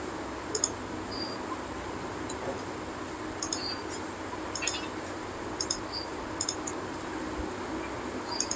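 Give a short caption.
Computer mouse buttons clicking: scattered sharp clicks, some in quick pairs, over a faint steady hum.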